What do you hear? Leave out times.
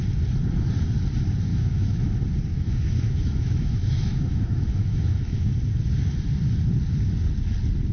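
Wind buffeting the camera's microphone on a sailing yacht under way, a loud steady low rumble, with water rushing along the hull underneath.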